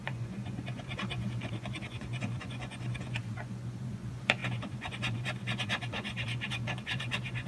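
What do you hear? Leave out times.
A coin scratching the coating off a paper scratch-lottery ticket in quick, rapid strokes, faint, over a low steady hum.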